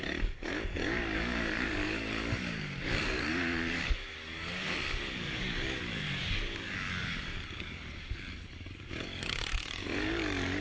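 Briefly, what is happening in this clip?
Honda CRF250 four-stroke motocross engine, heard from the rider's helmet camera, revving up and dropping back again and again as it is ridden hard around a dirt track. Wind rushes over the microphone, and a few sharp knocks cut through.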